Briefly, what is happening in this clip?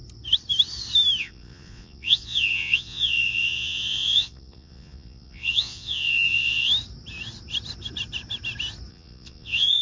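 Bird-like whistling: bouts of quick high chirps and longer whistles that glide up and fall away, about four or five bouts in all, over a faint steady high drone.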